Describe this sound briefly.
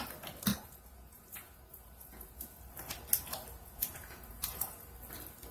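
A spatula stirs and scrapes thick, lumpy hot-process soap batter in a crock pot's ceramic insert.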